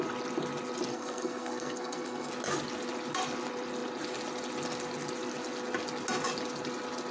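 Metal spoon stirring chicken karahi simmering in its gravy in a pan, with a steady bubbling sizzle and a steady hum underneath. The spoon knocks against the pan about three times.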